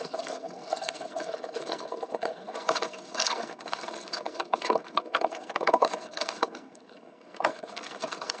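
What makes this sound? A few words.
shoe brush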